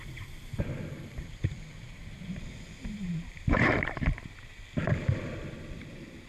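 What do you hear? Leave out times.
Scuba diver breathing through a regulator underwater: rushing bursts of exhaled bubbles.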